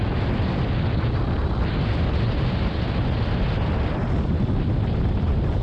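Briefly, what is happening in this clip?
Racing go-kart engine noise, loud and steady.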